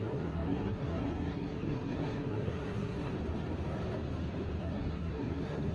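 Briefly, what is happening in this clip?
Freight train cars rolling past at close range.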